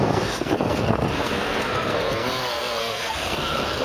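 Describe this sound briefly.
Suzuki RM two-stroke dirt bike engines revving hard and high, rising and falling in pitch as the throttle is worked. The sound swells several times as a bike passes close.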